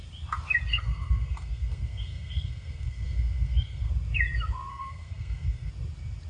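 Birds calling: two falling calls, one about half a second in and one past four seconds, with scattered short high chirps, over a constant low rumble.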